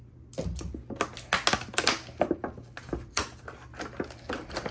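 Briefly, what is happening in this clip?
Thin clear plastic blister tray crinkling and crackling in the hands while a taped-in plastic sword is picked and pulled free of its scotch tape.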